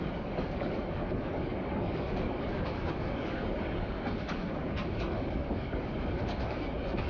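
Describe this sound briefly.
Bangladesh Railway passenger train running along the line, heard from inside a carriage: a steady rumble of wheels on track with frequent irregular clacks.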